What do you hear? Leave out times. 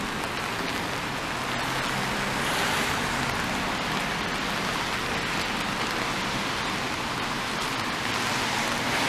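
Steady rain on a wet city street, with the hiss of car tyres on wet pavement swelling and fading as traffic passes.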